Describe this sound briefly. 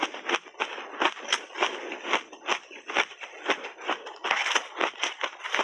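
Frozen shaved ice being chewed in big mouthfuls, close to the microphone.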